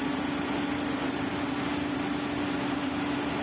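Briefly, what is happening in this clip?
Drilling rig machinery running: a loud, steady mechanical drone with a strong constant hum.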